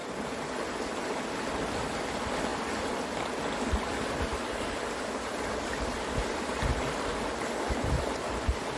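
River rapids rushing steadily, with scattered short low thumps on the microphone.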